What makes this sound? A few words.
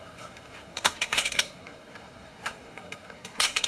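clatter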